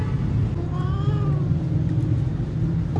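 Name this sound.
cat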